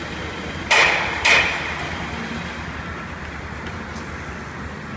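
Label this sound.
bang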